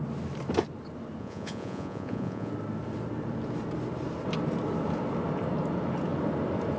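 Steady road and tyre noise of a Honda Vezel Hybrid driving along a winding road, heard inside the car's cabin. A single sharp click sounds about half a second in.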